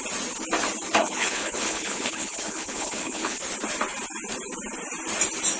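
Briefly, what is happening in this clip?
Wooden spatula scraping and knocking in a nonstick frying pan as chopped vegetables are stirred and sautéed: irregular short scrapes and taps over a steady high hiss.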